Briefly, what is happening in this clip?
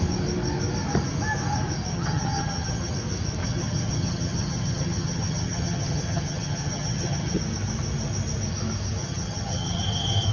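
Steady, high-pitched insect trill, cricket-like, running without a break.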